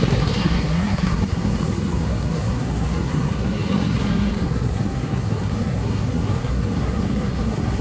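Offroad mud mowers built from Wheel Horse garden tractors, their engines running with a steady low drone. The nearest engine's note shifts about a second in.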